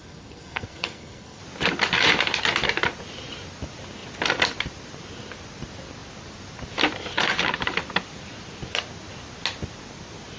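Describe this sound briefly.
Paper packaging handled in irregular bursts of rustling and clicks: a folded paper instruction leaflet from a hair-dye kit being pulled out and unfolded.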